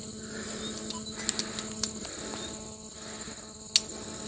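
Insects making a steady, high-pitched buzzing in the background, with a few sharp clicks, the loudest near the end.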